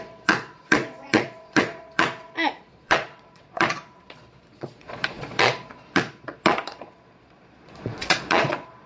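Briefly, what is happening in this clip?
Crab shells being cracked and snapped open by hand.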